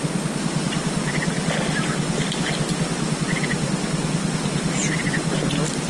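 Wind buffeting the microphone as a steady low rumble, with faint short chirps every couple of seconds and a few light ticks near the end.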